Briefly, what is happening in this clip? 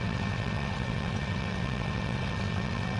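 Steady low hum with hiss over it, the background noise of a home recording set-up.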